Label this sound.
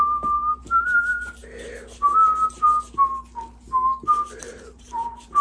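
whistling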